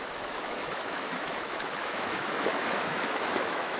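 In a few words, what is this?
sea waves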